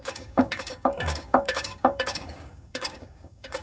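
Hand socket ratchet clicking and clinking in short, irregular strokes as it works a torque converter bolt loose on the flex plate.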